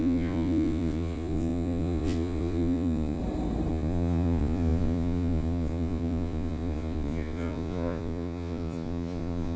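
Inside a moving city bus: the engine and drivetrain run with a steady low rumble, under a humming tone that climbs at the start and drops about two and a half seconds in as the bus picks up speed.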